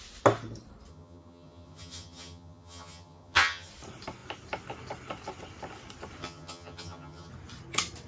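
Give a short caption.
Cordless angle grinder with a cut-off disc cutting into the steel casing of a car oil filter held in a vise.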